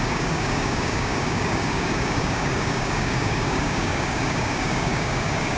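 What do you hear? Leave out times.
River Clyde waterfall in spate after heavy rain, a steady, even rush of heavy white water.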